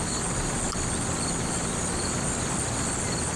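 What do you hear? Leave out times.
Insects trilling steadily on a high pitch over a low, steady hum.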